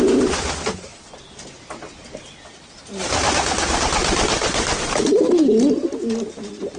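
A flock of feral pigeons cooing, broken in the middle by a loud flurry of flapping wings lasting about two seconds. The cooing picks up again near the end.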